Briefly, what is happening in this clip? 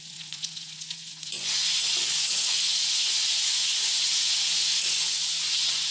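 Onion-tomato masala sizzling in hot oil in a steel kadhai while a steel spatula stirs it, scraping against the pan.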